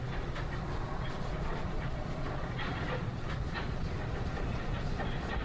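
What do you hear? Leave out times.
A paintbrush scrubbing and dabbing clear acrylic emulsion onto rough stone wall cladding, in irregular short scratchy strokes, over a steady low rumble.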